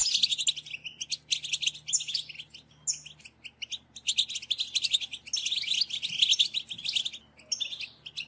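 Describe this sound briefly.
European goldfinches singing.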